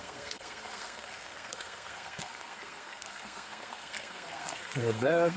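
Small rocky woodland stream babbling steadily over stones. Near the end a person's voice cuts in loudly for about a second.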